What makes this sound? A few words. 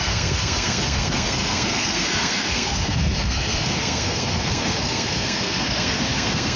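rain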